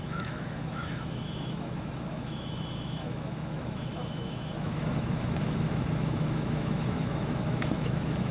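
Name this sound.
reversing alarm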